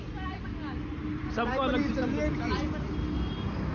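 A vehicle's engine running steadily with a low rumble and a steady hum, under men's voices.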